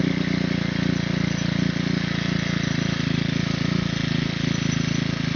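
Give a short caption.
Small gas-powered garden tiller engine running at a steady idle.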